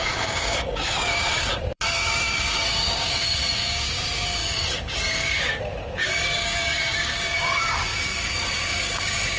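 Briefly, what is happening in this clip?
Electric motors and gearboxes of a Huina RC excavator whining steadily as it tracks and swings its arm, cutting out briefly several times.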